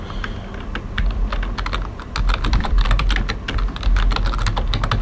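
Computer keyboard typing: a quick run of keystrokes as a password is typed into one field and then again into the confirm field, starting about a second in.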